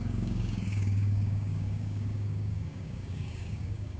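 A motor vehicle's engine running close by as it passes: a steady low hum that is loudest about a second in and drops away just before three seconds, over street traffic noise.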